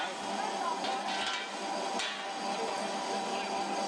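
Small flat die pellet mill running under load: a steady machine hum with a constant grinding rattle as feed is pressed through the die, and a few sharp knocks.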